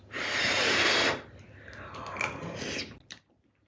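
A person blowing on a hot forkful of biscuits and gravy to cool it: one loud breathy puff lasting about a second, then a softer, longer breath with a small click.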